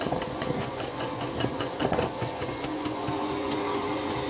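Electric stand mixer running steadily at low speed, a hum with a rapid, regular clicking about five times a second.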